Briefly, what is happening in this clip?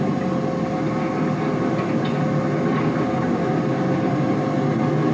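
Car running at low speed, engine and tyre noise heard from inside the cabin as a steady rumble that grows slightly louder.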